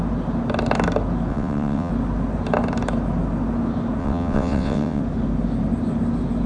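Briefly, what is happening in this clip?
Rotary encoder knob on a Nuclear Pioneer MCA gamma spectrometer clicking through its detents in quick irregular runs as it is turned to step the cursor along the spectrum.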